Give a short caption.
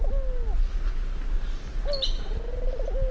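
Ringneck 'laughing' turtle dove cooing.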